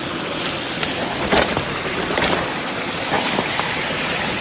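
Steady rushing of wind and tyre noise as a mountain bike is ridden over a trail, picked up by a chest-mounted action camera. A few sharp knocks or rattles from the bike cut through, the loudest about a second in.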